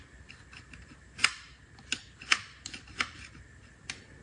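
Scattered sharp clicks and taps of hard parts being handled during reassembly of a reciprocating saw, about a dozen at uneven intervals, the loudest two about one and a half and two and a half seconds in.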